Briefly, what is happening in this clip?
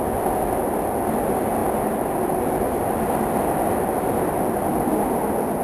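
Steady rumbling noise of a SEPTA Market-Frankford Line M4 subway car (Adtranz-built) running at speed through a tunnel, heard from inside the car.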